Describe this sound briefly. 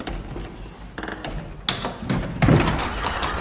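Horse-drawn carriage pulled by two horses moving over stone paving: hooves clopping and wheels rumbling.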